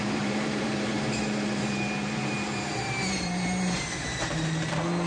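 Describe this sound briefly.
A few light knocks and clicks.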